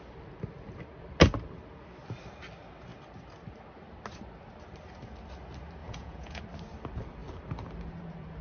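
Clear plastic photocard binder pages being handled and turned over the metal rings: scattered small clicks and soft plastic rustling, with one sharp click about one and a half seconds in.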